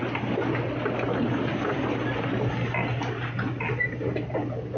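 Scattered faint clicks, knocks and rustles of a small congregation getting to its feet in a quiet room, over a low steady hum.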